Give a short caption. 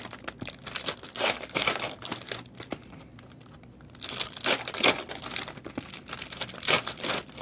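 2023 Prizm football hobby pack wrappers being torn open and crinkled by hand.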